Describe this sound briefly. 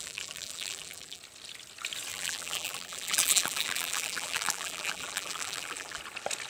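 Chappli kabab patty frying in hot oil in a frying pan, a dense crackling sizzle.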